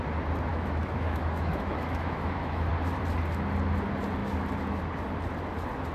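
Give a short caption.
City street traffic noise.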